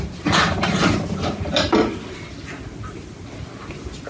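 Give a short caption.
Spatula stirring sticky melted marshmallow in a stainless steel saucepan, with scattered light scrapes and taps against the pot.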